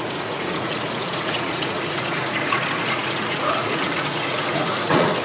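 Water draining from a bathroom sink basin down a newly installed drain and white PVC P-trap, a steady rushing flow, with one sharper, louder sound about five seconds in. The drain is under test and flows freely without leaking.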